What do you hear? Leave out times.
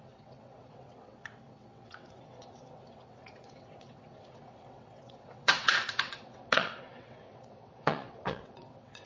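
Hands squeezing and kneading soaked tamarind pulp in its soaking water in a bowl, making wet squelches and drips.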